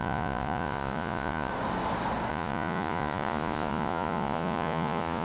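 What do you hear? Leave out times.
GBRf Class 66 diesel-electric freight locomotive with its EMD two-stroke V12 engine running as it approaches hauling loaded wagons. It makes a steady low hum.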